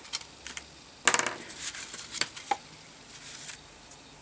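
Handmade greeting cards being handled and laid on the table: a few short rustles and light taps of card, the strongest about one and a half seconds in.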